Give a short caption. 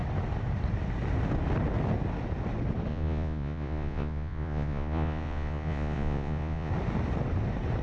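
Steady road and wind noise of a car driving along a street.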